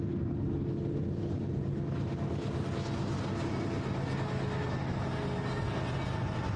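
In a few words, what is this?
freight train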